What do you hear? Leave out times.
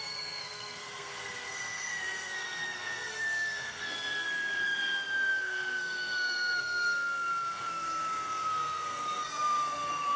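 AiResearch military gas-turbine auxiliary power unit spooling down after shutdown.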